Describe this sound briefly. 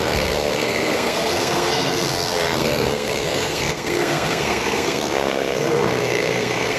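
Several motorcycle engines revving hard together as the bikes circle the wall of a well-of-death pit, their pitch rising and falling in waves.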